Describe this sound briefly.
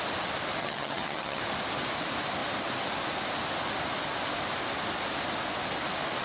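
Steady rush of a small rocky stream running over stones, with rain falling through the forest.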